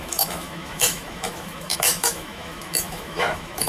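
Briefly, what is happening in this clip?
Metal spoon and fork clinking and tapping against a plate while eating, about ten sharp, irregular clinks.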